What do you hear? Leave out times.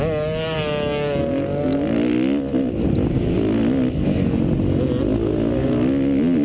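Motocross bike engine heard on board at race pace, loud throughout, its pitch climbing and dropping again and again as the rider revs up and backs off through the track sections.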